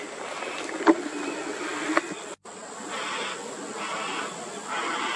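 Yellow-tailed black cockatoo chick giving repeated harsh begging calls, each about half a second long and coming just under a second apart, strongest in the second half. It is calling for its parent's attention. A single sharp click about half a second in is the loudest sound.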